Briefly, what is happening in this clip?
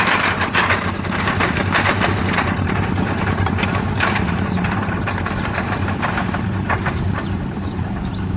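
Single-cylinder diesel engine of a two-wheel walking tractor hauling a trailer, running steadily at working speed.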